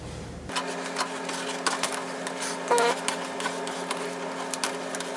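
A plastic card used as a squeegee rubbing and pressing a vinyl sticker onto a hard plastic RC truck body: light scratchy clicks and rustles, with one short squeak a little over two and a half seconds in. A steady low hum comes in about half a second in.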